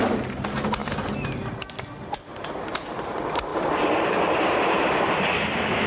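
A train running on rails: irregular clicking and clattering of the wheels, then a louder, steady rushing noise from about three and a half seconds in.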